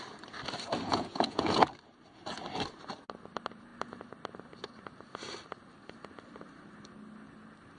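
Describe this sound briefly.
Hands working plastic door-panel parts and wiring-harness connectors.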